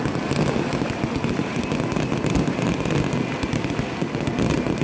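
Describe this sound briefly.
Stadium fireworks display going off in a dense, continuous run of bangs and crackles.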